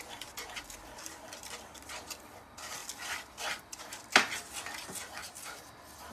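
Wooden spatula stirring a thick, grainy milk-and-sugar mixture (kalakand) in a nonstick pan, with irregular scraping strokes. There is a single sharp knock about four seconds in.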